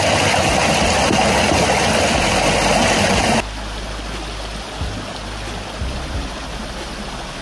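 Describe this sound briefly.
Mountain stream rushing over granite slabs and small cascades, a steady wash of water noise.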